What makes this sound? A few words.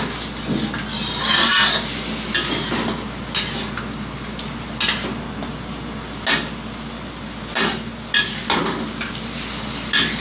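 wok stirring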